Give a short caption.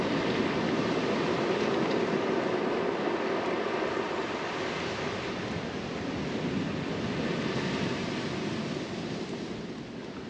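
Surf breaking and washing over a pebble beach, mixed with wind on the microphone.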